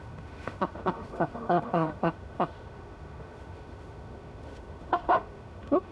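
Domestic chickens clucking: a quick run of short clucks in the first few seconds, then two more near the end.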